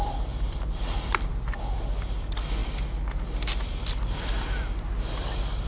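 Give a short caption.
Scattered light metallic clicks and taps as small bolts are turned by hand into a Ford 7.3 Godzilla cam phaser clamped in a vise, over a steady low hum and a person's breathing.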